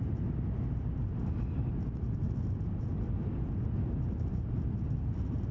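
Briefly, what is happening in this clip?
Steady low rumble heard inside the passenger cabin of an N700-series Shinkansen running at high speed without stopping.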